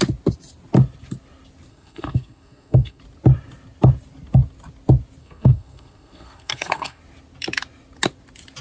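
Small plastic ink-pad cube dabbed repeatedly against a stamp on a tabletop to load it with ink: a run of six knocks about half a second apart in the middle, with lighter clicks and taps around them.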